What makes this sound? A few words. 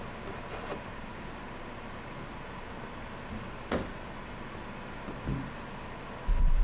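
plastic lid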